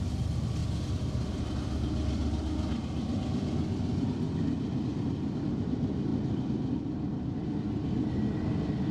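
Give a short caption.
Double-stack intermodal container train rolling beneath the bridge: a steady, loud rumble of the cars' wheels on the rails.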